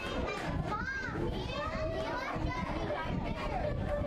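Several young children talking and calling out over one another in lively, overlapping chatter.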